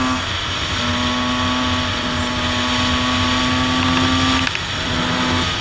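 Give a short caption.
Two-stroke motocross bike engines, a Honda CR250 and a Yamaha YZ125, running at riding speed.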